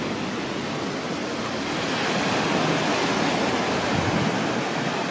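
Ocean surf breaking and washing up a sandy beach: a steady rush that swells a little about one and a half seconds in.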